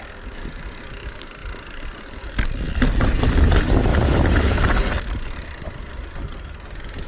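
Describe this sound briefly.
Mountain bike ridden down a rough, rocky trail: tyres running over dirt and rock and the bike rattling over bumps, with wind rumbling on the microphone in loud surges.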